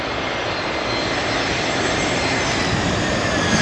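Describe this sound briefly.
Airbus A321-211 with CFM56 jet engines landing: the approach whine falls in pitch.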